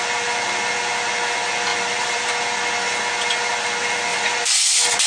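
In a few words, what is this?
hum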